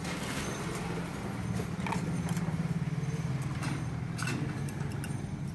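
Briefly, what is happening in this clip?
Sharp knocks as a rainbow lorikeet bangs at its plastic bath tub.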